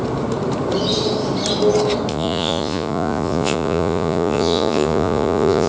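A few small sharp clicks from a micro SD card being pushed into a plastic security camera's card slot. Faint bird chirps sound in the background.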